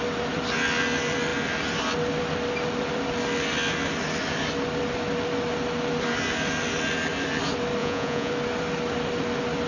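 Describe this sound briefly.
Powermatic 180 thickness planer running with a steady whine.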